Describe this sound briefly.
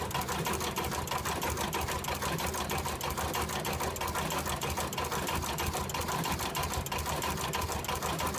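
Automatic radial-lead component insertion machine running, its insertion head cycling in a rapid, steady mechanical clatter over a low hum.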